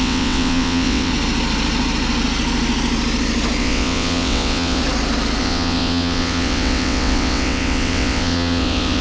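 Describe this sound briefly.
CAT D11 bulldozer's diesel engine running steadily and loudly under load as the blade pushes a pile of clay and rock.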